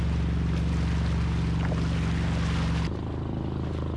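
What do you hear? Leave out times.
Engine of a small wooden fishing boat running steadily under way, a constant hum with water rushing along the hull.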